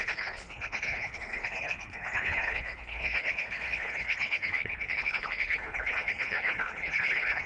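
Chorus of frogs calling: many fast, rattling pulsed trills overlapping without a break, swelling and fading in waves.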